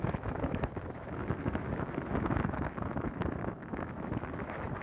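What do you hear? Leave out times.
Wind buffeting the microphone over the road noise of a moving vehicle, loud and gusting unevenly.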